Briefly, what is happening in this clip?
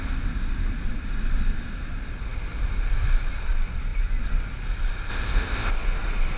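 Wind buffeting the microphone with a low, uneven rumble, over small surf breaking and washing up a sandy beach.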